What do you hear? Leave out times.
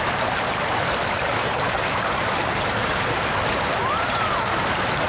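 Water of a shallow river riffle running over rocks, a steady continuous burble.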